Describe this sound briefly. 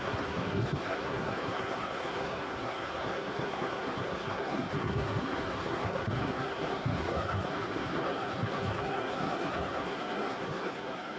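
Metal lathe running under load while its cutting tool turns down the outside of a steel tube for a hydraulic jack shaft.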